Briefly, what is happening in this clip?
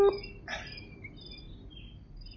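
Birds chirping with short, high, repeated calls in a garden.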